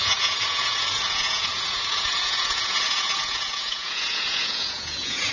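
Electric drill boring into a steel tube with a twist bit: a steady, loud grinding whine of bit cutting metal. It starts suddenly, runs evenly, sinks a little in pitch, and stops about five and a half seconds in.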